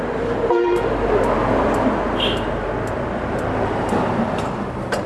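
Steady rumble of road traffic passing close by, with a short vehicle-horn toot about half a second in. Light clicks of kitchen scissors snipping cooked chicken sound through it.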